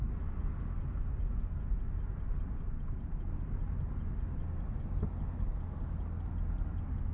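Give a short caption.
Chevrolet Cobalt SS driving on a city street, heard from inside the cabin: a steady low engine drone with road and tyre noise.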